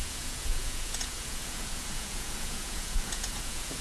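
A few faint computer mouse clicks, about a second in and again after three seconds, over quiet room tone.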